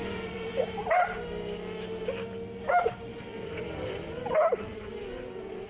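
A dog barking three times, about a second and a half to two seconds apart, over the steady hum of the Peon 230 quadcopter's electric motors.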